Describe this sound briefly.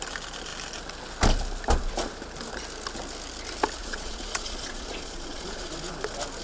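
Outdoor ambience.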